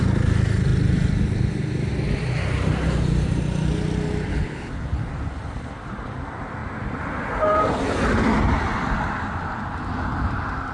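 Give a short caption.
Road traffic passing close by: vehicles go by one after another, each swelling and fading away.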